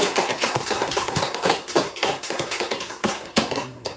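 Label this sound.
applause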